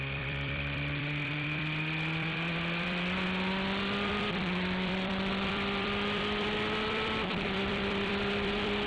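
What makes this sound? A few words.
race car engine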